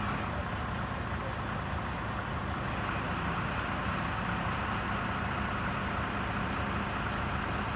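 Mobile crane's engine running steadily, with a low hum that stops about half a second in.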